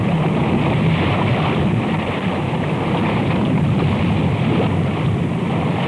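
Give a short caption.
Heavy surf breaking and churning over a rocky shore.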